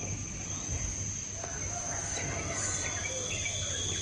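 Tropical insects trilling steadily in a high, continuous tone, with a second, lower insect tone joining about three seconds in.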